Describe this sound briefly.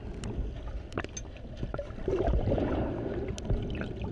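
Water gurgling and bubbling as heard by a camera held underwater, with scattered sharp clicks and knocks.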